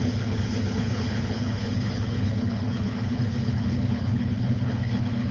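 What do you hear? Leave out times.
O-gauge model freight train with a diesel locomotive running close past, giving a steady low diesel engine rumble.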